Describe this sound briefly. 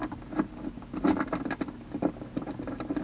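Hand screwdriver driving small screws into a metal CB radio mounting bracket: irregular clicks, taps and scrapes of metal on metal, over a faint steady low hum.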